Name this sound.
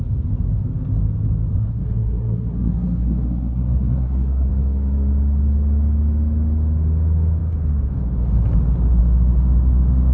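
car engine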